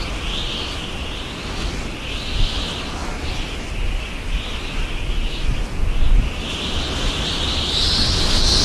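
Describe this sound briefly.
Outdoor ambience.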